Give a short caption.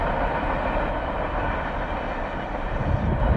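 Freight train cars rolling past on the rails, a steady rolling clatter of steel wheels.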